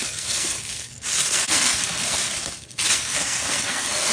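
Plastic wrapping and styrofoam packaging rustling and crinkling in several bursts as a hoverboard is handled and lifted out of its foam insert.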